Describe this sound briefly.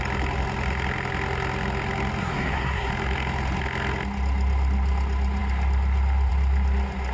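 Cessna 172's piston engine and propeller running at low taxiing power, heard from outside the cabin under the wing.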